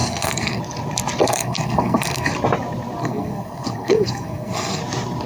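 Hands kneading and squeezing freshly activated slime, giving irregular sticky crackles and clicks, thickest in the first two seconds.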